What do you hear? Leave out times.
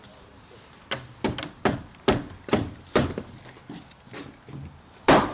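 Hammer blows on wooden framing lumber: scattered knocks.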